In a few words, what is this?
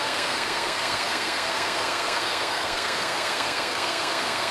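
waterfall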